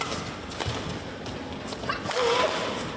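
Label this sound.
badminton rally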